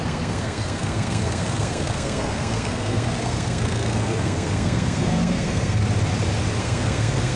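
Urban road traffic: a steady rumble of passing motor vehicles, swelling louder in the second half as a vehicle goes by.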